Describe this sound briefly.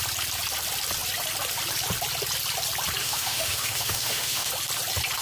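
Running water trickling steadily.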